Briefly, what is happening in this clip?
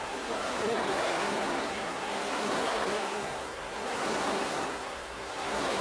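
Water spraying from a hose nozzle onto a painted panel, rinsing off car shampoo.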